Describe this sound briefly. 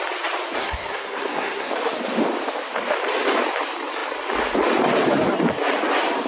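Gomateshwara Express passenger train running on the rails.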